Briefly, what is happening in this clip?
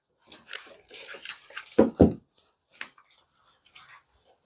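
Scattered clicks and rustles of hands handling an incubator and its controls.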